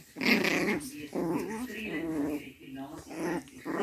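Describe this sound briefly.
Pomeranian puppies growling in irregular short bouts as they play-fight, the growls of play rather than aggression.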